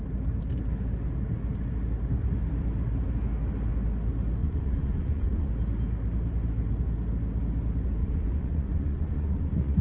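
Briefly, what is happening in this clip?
Steady low rumble of a truck's engine and tyres at road speed.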